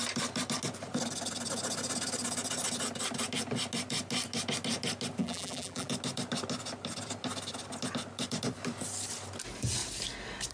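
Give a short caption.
Dry scratching and rubbing of yellow colouring being shaded back and forth over paper, in quick runs of strokes with short pauses.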